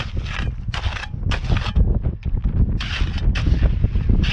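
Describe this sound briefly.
Small hand shovel chopping and scraping into super hard-packed snow.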